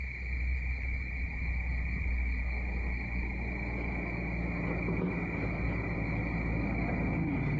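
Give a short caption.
Night chorus of crickets: a steady, unbroken high trill.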